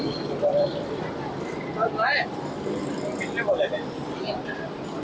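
Street background: a steady hum of traffic with voices and a few bird calls.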